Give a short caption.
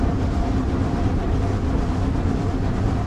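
Steam train running along the track, wheels on the rails making a steady running noise with no clear beat.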